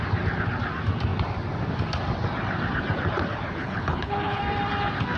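7¼-inch gauge miniature train running, a steady rumble with sharp clicks from the wheels on the track. About three-quarters of the way through, the locomotive's horn sounds two notes in turn, the second a little higher and held on.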